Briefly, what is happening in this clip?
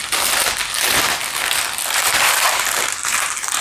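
Plastic courier mailer bag crinkling and rustling as it is pulled open by hand.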